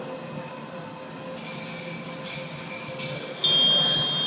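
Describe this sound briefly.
Small hanging metal cymbals ringing.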